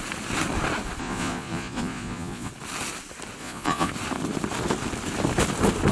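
Stiff, ice-crusted tent fabric rustling and crackling as it is folded and packed, with one sharp click about three and a half seconds in.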